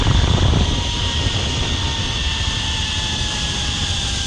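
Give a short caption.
Zipline trolley pulleys running along the steel cable: a steady high whine over a loud rushing hiss, with wind rumbling on the microphone.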